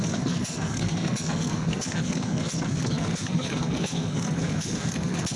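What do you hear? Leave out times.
Karui 4.5-horsepower kerosene stationary engine running slowly and steadily, a continuous low mechanical chugging laced with many small clicks.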